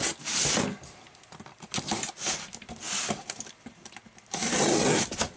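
Box cutter blade slitting packing tape along a cardboard box seam, in several short scraping strokes and one longer, louder slice about four and a half seconds in, with cardboard rubbing as the box is handled.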